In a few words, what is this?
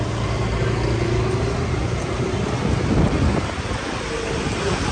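traffic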